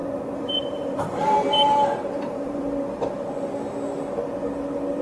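Amada HDS-8025NT CNC press brake running a program: a steady, quiet machine hum, with short whines as the CNC back gauge moves and a couple of light clicks about a second and three seconds in.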